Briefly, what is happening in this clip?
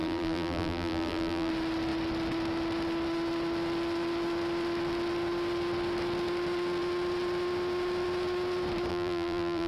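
MV Agusta sport motorcycle engine holding high, steady revs at highway speed, heard from the rider's seat under heavy wind rush. The engine note creeps slowly higher.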